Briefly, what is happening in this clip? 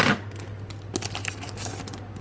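Scissors cutting open a foil Panini Select Soccer trading-card pack.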